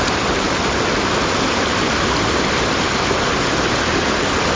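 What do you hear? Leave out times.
Rushing water of a rocky stream rapid, a steady, unbroken rush.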